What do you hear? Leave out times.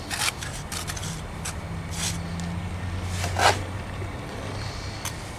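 Steel trowel and pointing tool scraping and clicking against stone as dry cement mortar is pushed into the joints between man-made stone step pieces: irregular, gritty scrapes and ticks.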